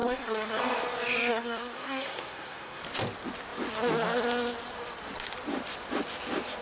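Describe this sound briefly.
Honeybees buzzing at an open hive.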